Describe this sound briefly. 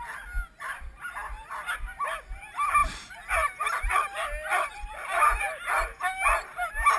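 A team of Siberian huskies yelping and barking together in a dense, continuous clamour. This is the excited din of sled dogs at hookup, eager to run.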